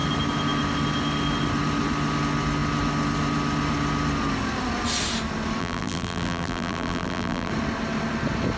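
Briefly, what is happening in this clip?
2010 New Flyer DE40LFR diesel-electric hybrid city bus standing at a stop with its drivetrain running.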